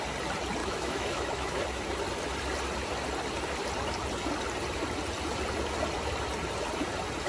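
Shallow river flowing steadily over a bed of rocks and pebbles.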